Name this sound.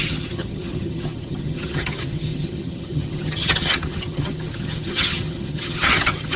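paper pages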